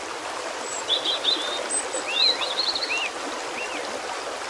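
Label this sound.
stream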